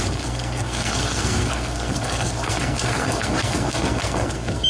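Thick sugar, butter and evaporated-milk fudge mixture boiling in a pot and being stirred with a wooden spoon: faint bubbling and scattered light clicks over a steady low hum. Near the end a kitchen timer beeps, marking the end of the four-minute boil.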